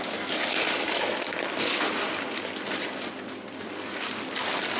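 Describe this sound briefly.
Packing paper crinkling and rustling as hands rummage through it in a cardboard box, with irregular small crackles throughout.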